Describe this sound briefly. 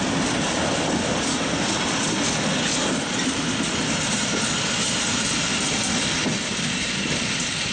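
A BB 63000-class diesel locomotive runs with a short train of open tourist cars rolling slowly past. The engine drones steadily while the wheels click and knock over the rail joints and points.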